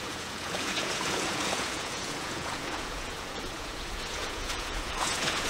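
Small waves washing at the shoreline: a steady watery hiss that swells and grows more uneven near the end.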